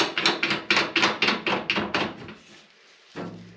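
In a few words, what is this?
fuel tank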